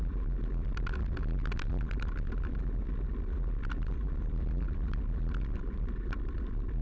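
Heavy wind buffeting on a moving camera's microphone, a loud steady rumble, with irregular clicks and rattles from the camera jolting over the rough gravel path.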